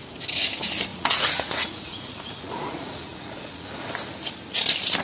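Pages of a paperback school textbook being turned and handled: faint paper rustling from about half a second to one and a half seconds in, and again near the end.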